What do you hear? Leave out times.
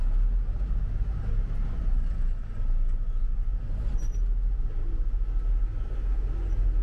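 Truck engine running steadily, heard from inside the cab while driving: a deep constant rumble with a faint steady whine above it.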